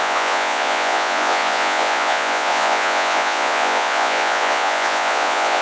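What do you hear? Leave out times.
A steady outdoor rushing noise.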